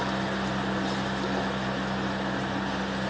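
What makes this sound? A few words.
ladle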